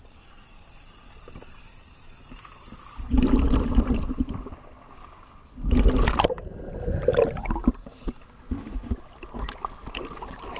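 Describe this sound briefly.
Water splashing and gurgling against a boat hull at the waterline as a handheld hull-cleaning tool is worked over it.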